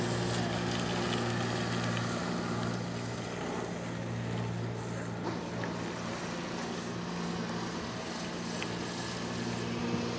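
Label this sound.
machine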